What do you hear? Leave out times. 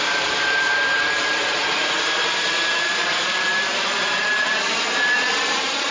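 Model jet's turbine engine running at high power with a steady high-pitched whistle over a rushing roar, the tone sweeping and phasing as the jet climbs and hangs tail-down in a hover.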